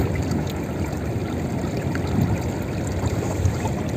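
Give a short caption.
Estuary water lapping against bamboo posts and floating debris at the bank, a steady faint wash.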